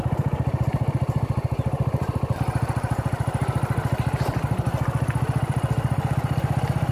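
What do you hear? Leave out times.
Motorcycle engine running at a steady speed while riding along a dirt track, a continuous low drone.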